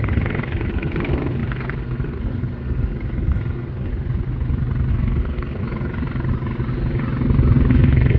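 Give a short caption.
Twin-turbine Sikorsky S-76C+ air-ambulance helicopter approaching to land.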